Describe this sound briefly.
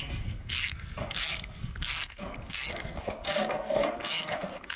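Ratchet wrench driving a 7.5 × 60 mm self-tapping concrete screw through a galvanized steel mounting foot into masonry.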